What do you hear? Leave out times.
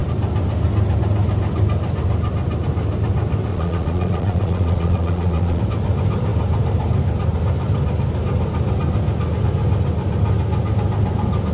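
Gill 961 combine harvester running steadily under load as it cuts wheat: the engine's even, loud drone together with the noise of the reel, cutter bar and threshing machinery.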